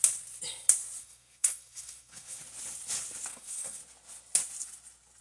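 Fresh bitter leaf being stripped by hand from its stems: crisp leaf rustling broken by a handful of sharp snaps and tears as leaves pull away, the last near the end the loudest.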